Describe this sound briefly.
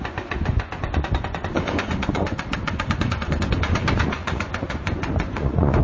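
Hydraulic breaker on a Hidromek excavator hammering into hard rock, a rapid, steady run of blows over the machine's engine.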